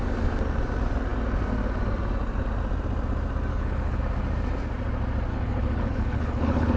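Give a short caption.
Parallel-twin adventure motorcycle running under way, with heavy wind noise on the microphone.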